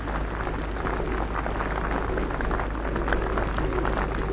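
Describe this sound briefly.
Crowd noise: a dense crackle of clapping and cheering that grows slightly louder, over a steady low hum.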